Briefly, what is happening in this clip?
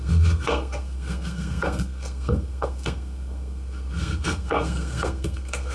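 Large kitchen knife slicing lengthwise through a raw zucchini on a wooden cutting board: several short, crisp cuts, each ending in a sharp tap of the blade on the board.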